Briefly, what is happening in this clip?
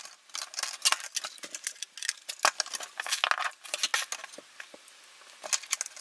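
Many irregular sharp clicks and light metallic clinks: screws, circuit boards and the metal chassis of an aircraft navigation receiver being handled and fitted back together.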